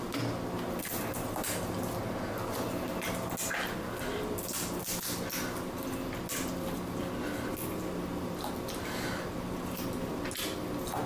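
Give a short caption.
Close-miked eating: quiet chewing and squishy mouth sounds, likely from the seafood-boil potato.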